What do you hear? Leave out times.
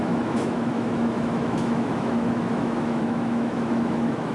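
700 Series Rail Star Shinkansen standing at the platform, its onboard equipment giving a steady hum with one low held tone.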